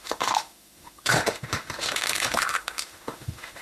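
Plastic surprise egg handled and pulled open by hand: a few sharp clicks, then, about a second in, a couple of seconds of crackling and snapping plastic.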